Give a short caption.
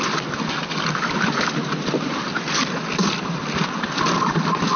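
Thin pond ice being broken up with a long pole: an irregular run of sharp cracks, knocks and clatter of ice.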